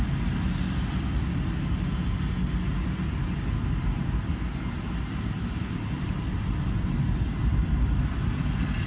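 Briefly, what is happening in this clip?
Steady low rumble of road traffic and vehicle engines.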